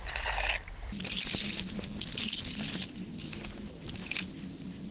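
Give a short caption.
Tall grass and reed stalks rustling and crunching as they sweep against the microphone while someone pushes through dense vegetation. The rustling comes in irregular bursts with a few sharp snaps.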